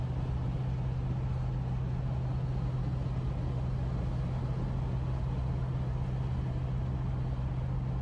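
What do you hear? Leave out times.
A Ford Mustang's engine and road noise heard from inside the cabin while cruising at a steady speed, a constant low drone.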